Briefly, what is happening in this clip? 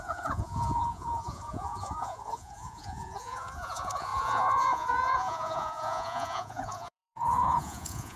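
Chickens clucking continuously, with a rooster crowing among them.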